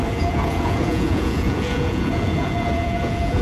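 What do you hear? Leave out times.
Electric commuter train running past at close range with a steady rumble and wheels clattering over the rails.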